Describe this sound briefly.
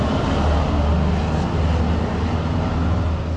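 Scania V8 heavy-haul truck pulling a loaded low-loader, its engine running steadily under load.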